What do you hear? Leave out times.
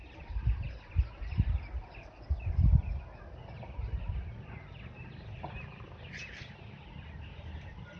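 Peafowl foraging, giving scattered short calls and clucks.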